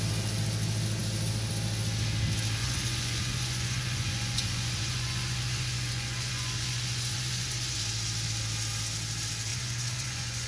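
Kubota L4508 tractor's diesel engine running steadily as it pulls a tillage implement through dry soil, slowly fading as it moves away, with a steady hiss over it.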